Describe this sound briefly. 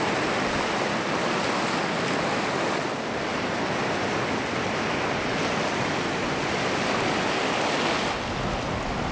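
Ocean surf washing steadily on the shore, with wind buffeting the microphone in low rumbles now and then.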